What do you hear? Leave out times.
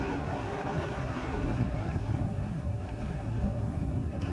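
Diesel trailer-loading crane running with a steady drone as it works over trailers on railroad flatcars.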